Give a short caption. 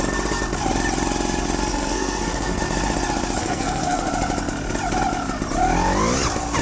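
Trials motorcycle engine running while riding, its revs rising and falling with the throttle.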